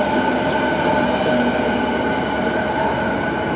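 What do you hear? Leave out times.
Odakyu Line electric commuter train passing close by over the level crossing, with a steady rumble of wheels on rail.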